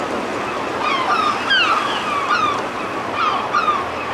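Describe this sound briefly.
A seabird colony: many gulls calling over one another in a dense, continuous chorus of short cries.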